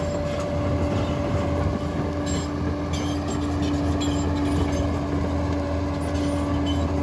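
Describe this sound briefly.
Liebherr 746 crawler dozer working, its diesel engine running steadily under load with a steady hum.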